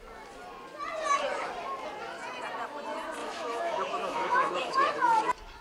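Several young children's high-pitched voices chattering and talking over one another, starting about half a second in and cutting off abruptly shortly before the end.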